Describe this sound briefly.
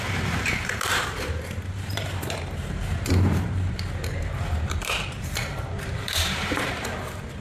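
Scattered clicks and knocks of plastic tile-leveling clips and wedges being set into the joints of large glossy porcelain floor tiles and tightened with leveling pliers, over a low steady hum.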